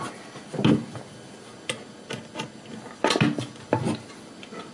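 Scattered sharp clicks and clinks, with a quick cluster a little past the middle, as a steel guide rod is fitted through 3D-printed holders on a small wooden frame.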